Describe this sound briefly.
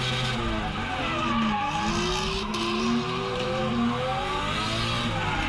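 Drift car's engine heard from inside the cabin, revving up and down again and again while the car is held sideways, with its tyres squealing and skidding.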